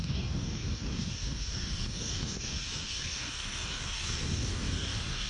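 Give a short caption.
Wind rushing over the microphone during a zipline ride, with a faint whine from the trolley wheels running along the steel cable.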